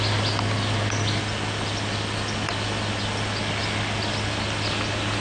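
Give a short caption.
Open-air countryside ambience under a steady low hum.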